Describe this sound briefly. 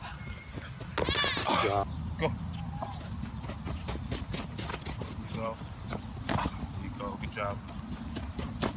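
Outdoor field ambience with a steady low rumble, indistinct voices, and a few sharp smacks.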